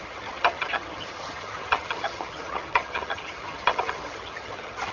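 Several cats eating bread and cheese from a tray: faint, irregular chewing clicks and mouth smacks, roughly one a second.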